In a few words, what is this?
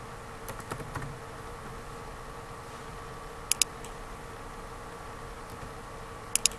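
computer keyboard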